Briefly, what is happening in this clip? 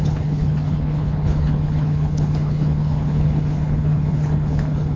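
Steady low hum of a bus heard from inside the passenger cabin, its engine drone holding one pitch.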